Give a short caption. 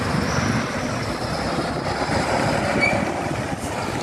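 Road traffic, with trucks and cars driving past and engines running.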